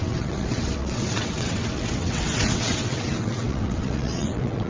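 Soft rubbing and rustling of plastic-wrapped stationery packs being handled, over a steady low hum.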